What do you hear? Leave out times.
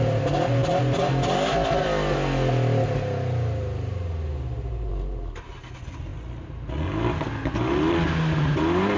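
Exhausts of a Subaru WRX STI (turbocharged flat-four) and a Renault Mégane RS 275 Trophy (turbocharged four-cylinder) revved at standstill in a series of blips that rise and fall.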